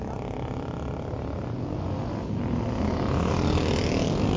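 Several vintage racing motorcycles revving as they power through a bend. The engines grow louder about three seconds in as the bikes come close.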